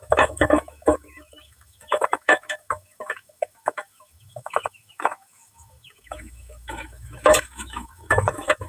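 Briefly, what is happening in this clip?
Young Muscovy ducks feeding from a metal tray.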